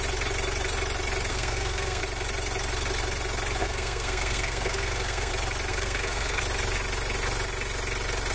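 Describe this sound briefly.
Mitsubishi L300's 4D56 four-cylinder diesel engine running while its injection pump is adjusted for more power.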